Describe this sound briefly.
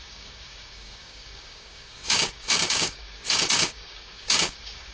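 Computer keyboard keystrokes: about sixteen separate key clicks, unevenly spaced and sometimes in quick runs, over a steady background hiss.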